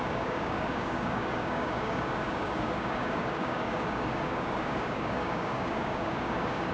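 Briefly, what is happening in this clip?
Road traffic noise from a busy city street, a steady wash of passing vehicles that shifts abruptly a few times.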